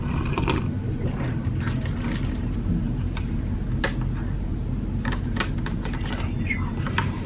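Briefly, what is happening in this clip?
Scattered small clicks and knocks of cutlery and a cup being handled.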